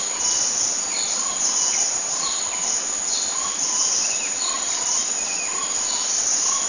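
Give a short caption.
A steady, high-pitched insect drone.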